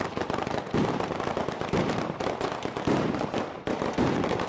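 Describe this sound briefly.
Italian ground-level firecracker 'batteria': chains of firecrackers strung on overhead wires going off in a dense, continuous crackle.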